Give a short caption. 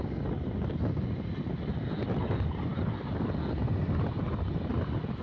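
Wind buffeting the microphone of a moving vehicle, with road and engine noise underneath.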